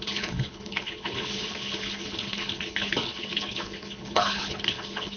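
Battered tempeh sizzling in hot oil in a metal wok, with a metal spatula scraping and knocking against the pan as the pieces are stirred and turned.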